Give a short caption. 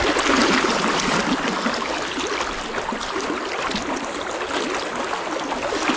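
Fast, rippling river current rushing steadily.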